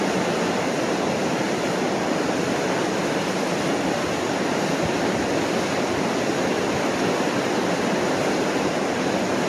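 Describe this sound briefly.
Mississippi River rapids: broad whitewater rushing over a rocky falls, a steady, unbroken rush of water.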